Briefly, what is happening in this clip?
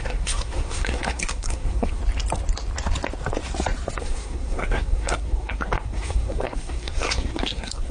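Close-miked eating sounds: a dense run of wet mouth clicks and crackles from chewing and sucking at a spouted plastic drink pouch.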